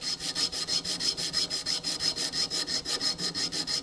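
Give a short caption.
An abrasive strip is pulled back and forth, shoe-shine style, across a steel pocket-knife part clamped in a vise.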